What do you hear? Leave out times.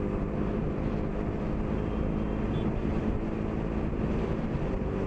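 Motorcycle engine running steadily at riding speed under heavy wind rush on the rider's microphone.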